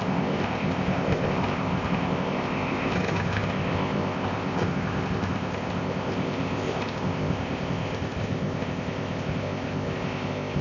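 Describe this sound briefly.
Steady cab noise of an HGV container lorry cruising on a motorway: a constant low drone of engine and tyre and road noise.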